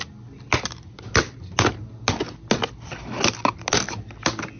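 Plastic packaging ties being cut one after another with a hobby knife, each cut a sharp click, about a dozen in all.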